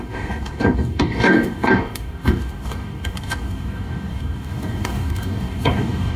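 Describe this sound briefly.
Scattered metal clinks, taps and rattles of hands and tools working on car suspension parts.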